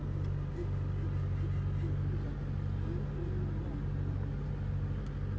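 A steady low drone runs throughout, with faint voices of people murmuring above it.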